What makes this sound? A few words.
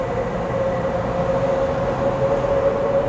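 electric train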